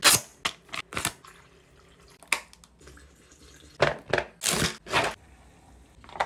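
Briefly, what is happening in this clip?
Short knocks, taps and rustles from food packages being handled and set down on a hard surface. They come in clusters with quieter stretches between.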